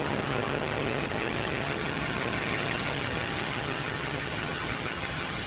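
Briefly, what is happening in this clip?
Pickup truck engine idling steadily, a low even rumble.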